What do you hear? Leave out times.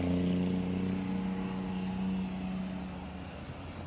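Road traffic.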